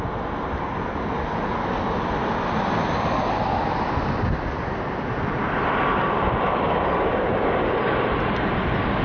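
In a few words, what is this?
jet airliner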